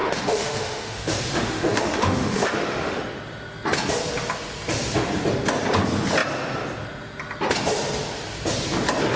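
Mop-making machine working through its cycle: a run of mechanical clicks, knocks and clatter that repeats about every four seconds, with a short lull between cycles.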